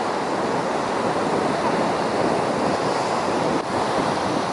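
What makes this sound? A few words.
ocean waves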